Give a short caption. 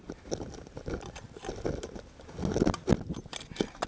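Irregular crunching of snow as a climber's gloved hands and ice axe are driven into it.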